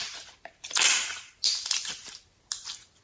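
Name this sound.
slime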